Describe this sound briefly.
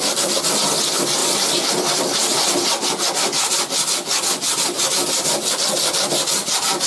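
Hand sanding block with coarse 36-grit paper scraping back and forth over hardened body filler on a vehicle panel, in quick, even strokes.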